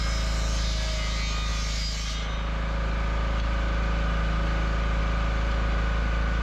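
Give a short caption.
Small portable engine generator running steadily.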